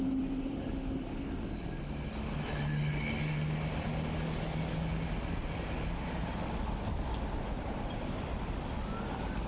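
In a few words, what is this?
siren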